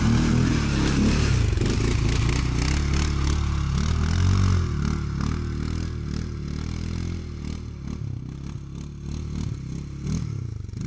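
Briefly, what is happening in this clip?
CFMOTO CF850 ATV engine revving unevenly as the quad climbs a rutted dirt slope.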